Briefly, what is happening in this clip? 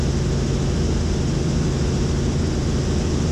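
Helicopter in flight, heard from on board: a steady, unbroken drone of engine and rotor with a constant low hum and a hiss of rushing air above it.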